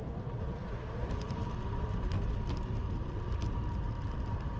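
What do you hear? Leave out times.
Steady low rumble of wind and road noise from a bicycle ride, buffeting the camera's microphone, with a few faint ticks.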